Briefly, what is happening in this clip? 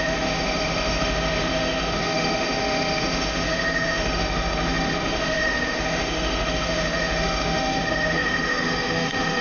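Helicopter in flight, heard from inside the cabin: a steady engine and rotor drone with constant high whining tones.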